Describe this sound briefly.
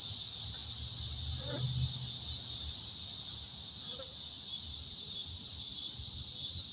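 A loud, steady chorus of insects, a continuous high-pitched shrilling without a break.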